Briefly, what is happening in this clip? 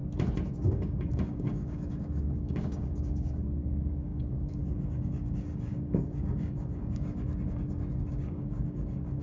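Fingertips rubbing and smudging graphite on drawing paper, a soft dry scratching with a few light taps, over a steady low hum.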